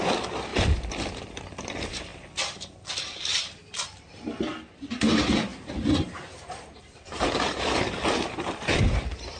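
Woven feed sack crinkling and flapping as it is handled and shaken out, with three dull thumps spread through it.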